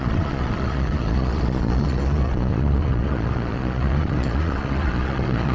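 A car driving along a road: a steady low rumble of engine and tyre noise, growing slightly louder toward the end.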